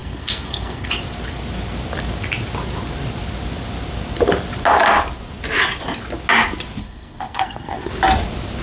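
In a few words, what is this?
chopsticks and dishes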